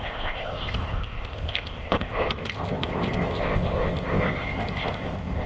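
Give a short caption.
Wind buffeting the microphone.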